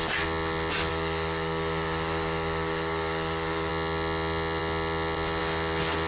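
Steady mains-frequency electrical hum with many overtones, with three faint short ticks, two about half a second in and one near the end.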